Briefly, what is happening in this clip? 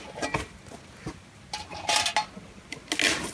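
Irregular crunching and snapping as people move on loose river gravel and handle firewood at a small campfire, with a few louder snaps scattered through.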